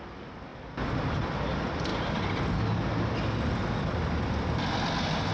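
Street ambience: a steady hum of road traffic, which steps up in level about half a second in.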